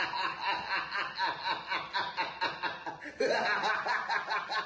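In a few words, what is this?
laughter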